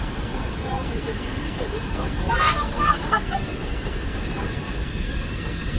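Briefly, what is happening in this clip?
Wind buffeting the microphone as a steady low rumble.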